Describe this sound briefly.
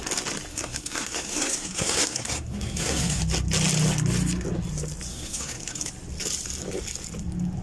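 Plastic courier mailer bag crinkling and rustling as hands handle and open it, in irregular bursts.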